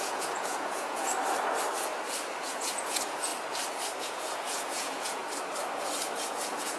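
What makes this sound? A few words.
scraping tool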